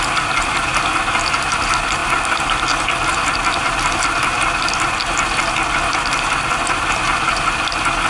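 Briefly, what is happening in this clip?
Dishwasher mid-wash, heard from inside the tub: water jets spraying and splashing over the dishes and the steel walls as the machine runs.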